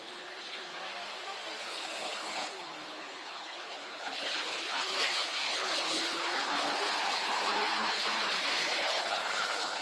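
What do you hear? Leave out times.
Rallycross car engine revving hard, its pitch climbing and dropping again and again as the car is driven around the track.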